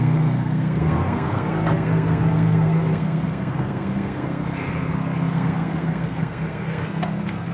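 Chicken afritada simmering and bubbling in a wok on a gas stove, under a steady low hum; a few sharp clicks come about seven seconds in.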